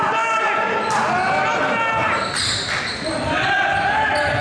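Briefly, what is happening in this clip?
A basketball bouncing on a hardwood sports-hall floor during live play, under a steady mix of players' and spectators' voices and shouts. Everything echoes in the large hall.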